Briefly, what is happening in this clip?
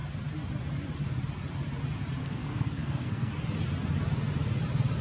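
A motor vehicle's engine running steadily with a low rumble that slowly grows louder.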